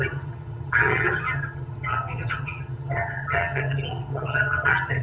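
A person speaking over an online video call, with a steady low hum underneath the voice.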